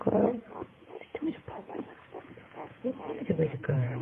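Week-old Doberman puppies making short, irregular grunts and squeaks.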